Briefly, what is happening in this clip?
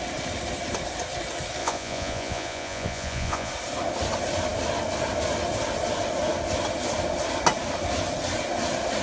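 High-power outdoor gas wok burner running steadily under a carbon steel wok, with food sizzling and stir-frying as it is tossed. A handful of sharp clicks from the metal ladle striking the wok.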